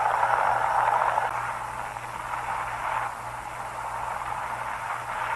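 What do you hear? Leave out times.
Steady rushing noise with a low hum underneath: wind and helicopter noise on a camera filming from a hovering rescue helicopter.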